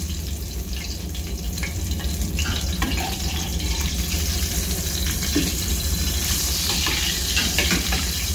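Cornmeal-dredged porgy fillet frying in shallow oil in a stainless skillet, a steady sizzle that grows louder over the second half. A few light scrapes and taps come from a metal spatula moving the fish.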